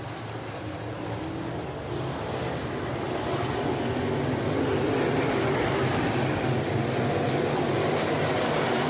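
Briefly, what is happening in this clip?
Dirt late model race cars' V8 engines running at speed on a dirt oval.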